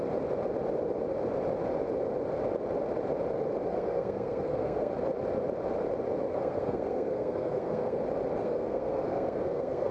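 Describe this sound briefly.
Steady, muffled drone of a Raptor 1600 FPV model plane in flight, its stock electric motor and propeller running with the rush of airflow, heard from the onboard camera inside its housing.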